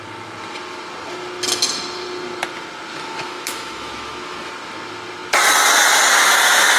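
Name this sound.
pressure washer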